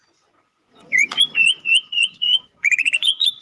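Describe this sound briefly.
Borneo white-rumped shama (murai batu) singing in a cage. It opens with a run of quick rising whistled notes.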